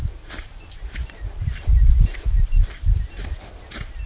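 Footsteps on dry, dusty ground at a steady walking pace, a little under two steps a second, with wind rumbling on the microphone.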